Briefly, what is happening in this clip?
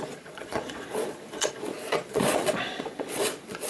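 Hand pop rivet gun on an extension nosepiece clicking and clattering as a 3/16-inch aluminium rivet is set in a hole in a plastic ammo can and the handles are worked: a few separate clicks.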